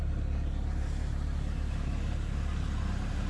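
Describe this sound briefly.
Sherp amphibious all-terrain vehicle's diesel engine running steadily, close and loud.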